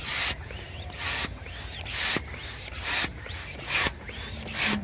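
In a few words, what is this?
balloon pump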